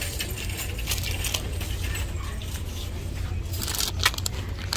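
Plastic candy-bar wrappers crinkling and rustling as bars are handled and pulled from a wire display bin, with scattered light clicks and a steady low hum underneath. One sharper click comes a little after four seconds in.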